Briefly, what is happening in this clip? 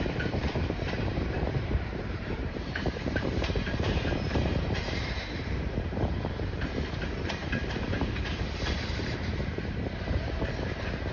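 Covered hopper cars of a freight train rolling past: a steady rumble of steel wheels on rail with a constant patter of clicks as the wheels cross rail joints, and a few brief faint squeaks.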